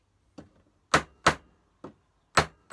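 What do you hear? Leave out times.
A hammer striking galvanized sheet steel laid over a plywood form.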